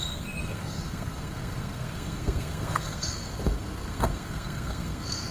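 Short, high bird chirps recurring several times over a steady low rumble of outdoor ambience, with a few sharp knocks around the middle.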